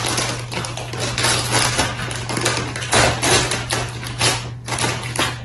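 Clear plastic packaging crinkling and rustling, with irregular light taps and clicks, as hands work a model horse's plastic stand out of its wrapping.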